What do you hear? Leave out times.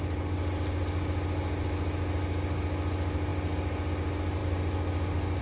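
Steady low hum with an even drone and a fainter, higher line above it, unchanged throughout. A few faint light clicks sound over it as small plastic and metal roller-assembly parts are handled.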